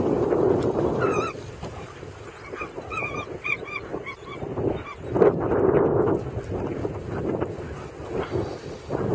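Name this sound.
animal calls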